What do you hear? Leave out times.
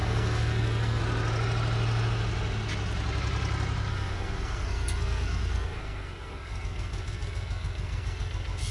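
Diesel tractor engine idling with an even pulsing.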